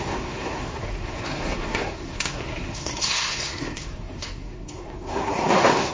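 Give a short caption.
Dry cat kibble rattling into a stainless steel bowl, with plastic pet-food bags crinkling and rustling as they are opened and handled.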